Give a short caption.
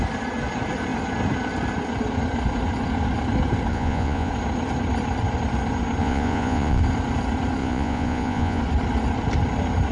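Fire engine's diesel engine running steadily as the truck pulls out, growing a little louder as it moves off, with a few short knocks.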